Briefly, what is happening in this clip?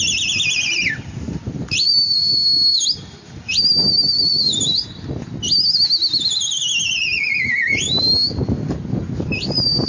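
A person whistling loudly and piercingly to a flock of flying pigeons, five whistles in all.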